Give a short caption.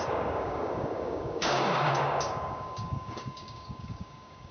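Glock 19 9mm pistol firing slow, aimed single shots.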